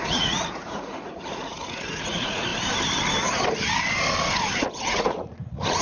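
Radio-controlled monster truck driven hard on a dirt course: its motor whines, rising and falling in pitch with the throttle, over the noise of tyres on dirt.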